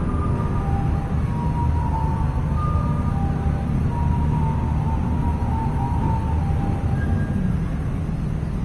花博公園, Taipei City - Dogs barking
The hostess is looking for a dog, Dogs barking, Traffic Sound, Aircraft flying through, Binaural recordings, Zoom H4n+ Soundman OKM II
Taipei City, Taiwan, 17 February 2014, ~21:00